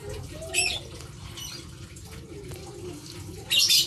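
Asian palm civets hissing in two short bursts while being hand-fed in a wire cage, the second near the end louder than the first.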